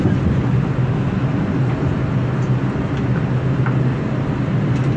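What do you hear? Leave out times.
New York City subway 4 express train running at speed in a tunnel, heard from inside the car: a steady rumble and hum of wheels and motors.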